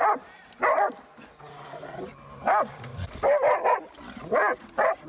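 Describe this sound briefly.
Pig-hunting dog bay-barking at a wild boar held up in a cave.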